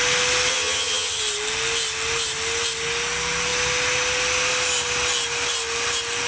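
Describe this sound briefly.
Electric angle grinder running with an abrasive disc, grinding and shaping a piece of water buffalo horn. The motor's steady whine sags in pitch several times as the disc is pressed harder into the horn, over a constant rasping grind.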